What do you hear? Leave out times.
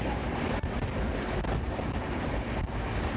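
Gondwana Express passenger coaches running at speed: a loud, steady rumble and rattle of the wheels on the track, with a few sharp clicks from rail joints.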